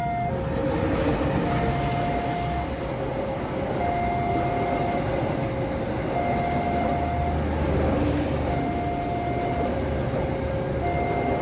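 A passenger train with economy-class coaches passes close by at a level crossing, its wheels and coaches making a steady rumble. Over it the crossing's warning alarm sounds without a break, alternating between a higher and a lower tone about every second.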